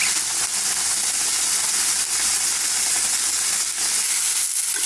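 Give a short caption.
Slices of beef sizzling in a hot frying pan.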